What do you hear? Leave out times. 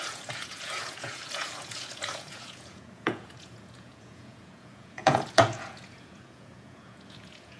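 Tomato sauce sizzling and bubbling in a saucepan while a spatula stirs and scrapes through it.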